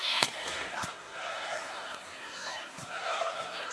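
Volleyball being struck during a rally in an arena: a sharp hit about half a second in, another near one second and a third near three seconds, over steady crowd noise with scattered voices.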